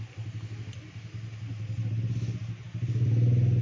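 A small engine idling with a quick, even pulsing hum, noticeably louder for the last second.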